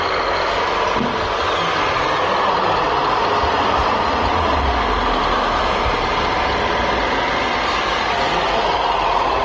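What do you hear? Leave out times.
Radio-controlled model construction machinery running: a steady electric-motor and hydraulic-pump whine that slowly rises and falls in pitch over a low rumble.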